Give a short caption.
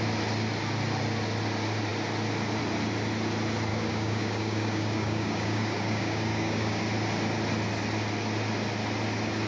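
Diesel engine of a Plasser 09-32 CSM track tamping machine running steadily with a low hum.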